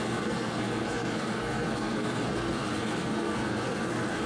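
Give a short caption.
Steady background hum and hiss, unchanging throughout.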